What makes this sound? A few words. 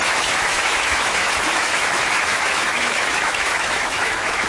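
audience applause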